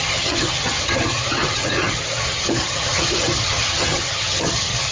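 Chopped tomatoes, onions and spices sizzling in hot oil in a pressure cooker, with a steady frying hiss. A metal spoon stirs through them, clinking and scraping against the pot about eight times.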